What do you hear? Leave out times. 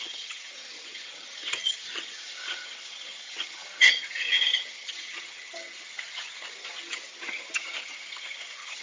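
Cutlery and dishes clinking in scattered light clicks.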